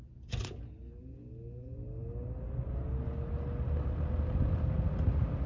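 1981 Lakewood P-223 20-inch box fan switched on at low speed. A click about half a second in, then the motor and blades spin up with a rising whine that levels off into a steady tone, while the rush of air builds louder.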